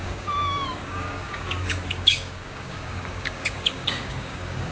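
Baby monkey giving a high-pitched, falling call about half a second in, followed by a fainter call and then a scatter of short, sharp high squeaks or clicks.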